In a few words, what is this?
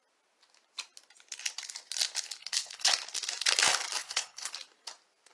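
plastic packaging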